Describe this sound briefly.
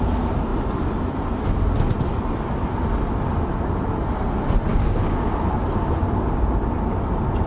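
Steady road and engine noise heard inside a moving car, a continuous low rumble.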